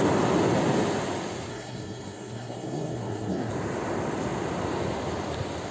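Ocean surf: a wave washes in, louder for the first second or so, then eases to a steady lower wash of water.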